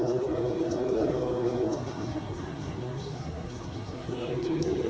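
Outdoor ambience: a steady droning hum that weakens about two seconds in and comes back near the end, with scattered short, high chirps over it.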